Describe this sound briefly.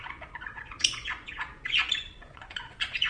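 Parakeet chattering.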